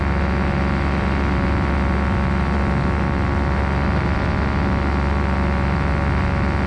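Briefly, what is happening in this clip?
Two-stroke engine and pusher propeller of a 1983 Quicksilver MX ultralight running steadily in level flight, heard from a wing-mounted camera.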